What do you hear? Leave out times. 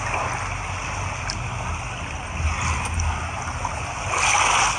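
Shallow seawater sloshing and splashing around wading legs.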